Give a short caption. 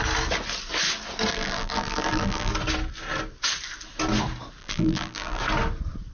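Wood being handled and worked: irregular knocks, clatters and scraping.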